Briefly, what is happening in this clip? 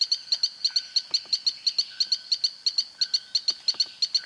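An Ischnocnema frog giving short chirps at irregular intervals over a steady high whine.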